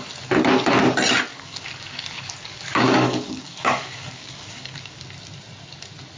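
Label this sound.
stirring in pan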